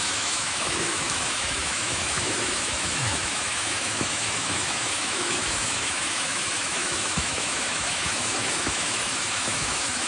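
Steady, even rushing noise with a couple of faint short ticks.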